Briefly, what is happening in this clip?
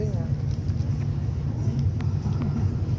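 A steady low rumble with faint voices talking over it.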